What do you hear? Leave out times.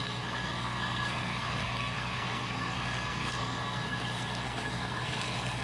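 A steady low machine hum.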